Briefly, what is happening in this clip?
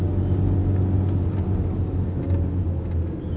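Steady low rumble of a vehicle's engine and tyres on the road, heard from inside the moving vehicle.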